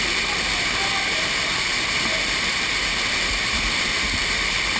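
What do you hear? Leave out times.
Steady, even rush of a waterfall's cascading streams, with brief low rumbles underneath.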